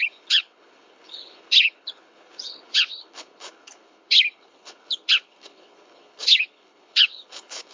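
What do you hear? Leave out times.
House sparrow chirping.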